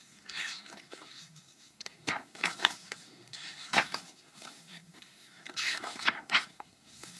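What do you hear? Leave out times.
Paper pages of a sketchbook being turned and handled: a run of rustles and crisp paper flicks.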